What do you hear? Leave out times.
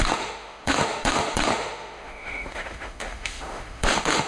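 Semi-automatic pistol fired rapidly, mostly in quick pairs of shots.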